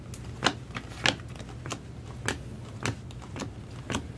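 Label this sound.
trading cards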